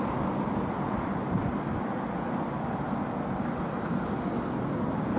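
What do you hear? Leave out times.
Diesel engines of a Hitachi ZX135US hydraulic excavator and an EG70R crawler carrier dump running steadily while the excavator works its boom and bucket to load river sediment into the carrier.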